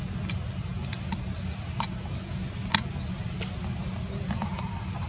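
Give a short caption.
Outdoor ambience.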